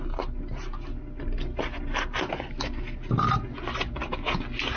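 A small thin cardboard box being handled and opened by hand: scattered crackles, scrapes and clicks of cardboard and paper packaging, with one louder crackle about three and a half seconds in.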